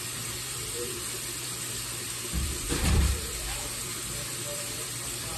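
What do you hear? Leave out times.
Bathroom tap running steadily into a sink, with a few brief low thumps.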